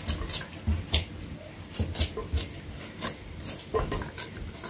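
Hands kneading yeast dough in an oiled glass bowl: faint, irregular soft squishes and light taps against the glass.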